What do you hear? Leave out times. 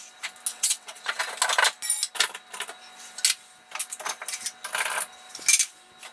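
Wooden floating shelves with metal strap brackets and framed pictures being lifted off the wall and handled: a quick run of clinks, knocks and metallic rattles, some ringing briefly.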